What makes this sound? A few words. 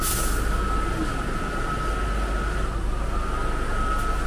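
subway train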